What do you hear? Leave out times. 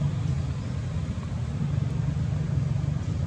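Steady outdoor background noise: a low rumble with an even hiss over it, and a few faint short sounds.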